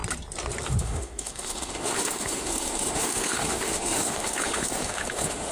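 Small bicycle rolling over stone paving: irregular clicking and rattling that grows busier from about one and a half seconds in, with one low thump about half a second in.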